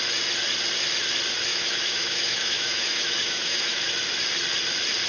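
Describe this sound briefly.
Lego Technic 8258 crane truck's electric motor and plastic gear train whirring steadily as the crane boom moves.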